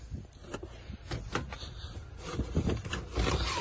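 Nissan X-Trail third-row seat being pulled up by hand: a few sharp clicks from the folding seat mechanism, then, from about two seconds in, a louder stretch of knocks and rubbing as the seat unfolds and the cargo trim is handled.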